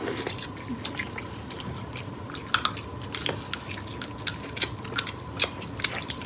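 People eating a seafood boil of crab legs and corn on the cob: chewing and biting with many short, sharp, wet clicks and smacks throughout.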